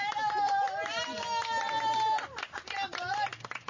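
Several women clap their hands in a quick, steady patter. For the first two seconds or so their voices hold a long, high note together over the clapping, then the clapping carries on with only a short vocal sound.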